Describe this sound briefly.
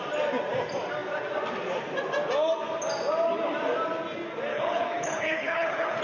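Live futsal play in an echoing sports hall: many short squeaks of indoor shoes on the court floor, the ball being kicked and bouncing, and players calling out.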